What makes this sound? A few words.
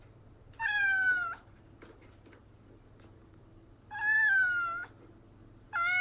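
cat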